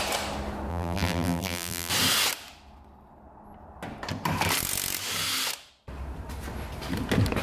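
A power tool run in two bursts of about a second each, with quieter tool handling between, loosening fasteners during an engine top-end teardown.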